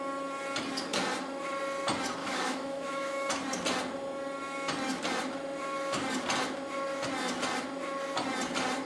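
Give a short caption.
Forging press running with a steady hum that strengthens and weakens as it loads, over irregular sharp knocks as the dies squeeze red-hot axe steel to draw out the beard of a sloyd axe.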